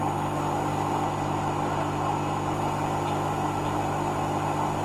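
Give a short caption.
Hoover Dynamic Next front-loading washing machine running with a steady, unbroken hum and hiss.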